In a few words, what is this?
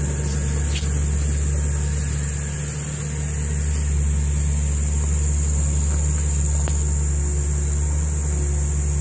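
rumble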